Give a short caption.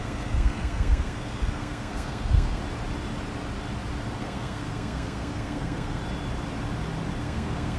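Steady hiss of an open microphone's background noise, with no speech. A few short low thumps break it.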